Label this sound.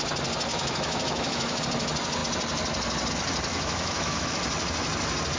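band saw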